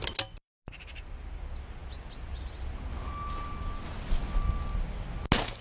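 A single shotgun shot about five and a half seconds in: one sharp, very loud report that dies away quickly.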